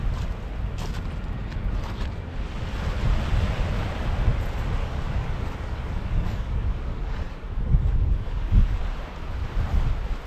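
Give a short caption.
Strong wind buffeting the microphone in gusts, over small waves washing onto a pebble beach of a calm sea.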